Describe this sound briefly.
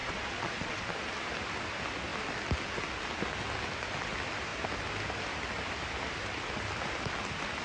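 Steady rain: an even hiss with scattered sharp ticks of single drops.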